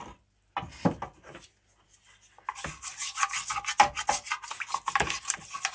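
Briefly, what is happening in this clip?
Scrubbing a wet metal tin by hand to lift paint loosened by electrolysis: fast scrubbing strokes in two long spells, with a few short scrapes before them.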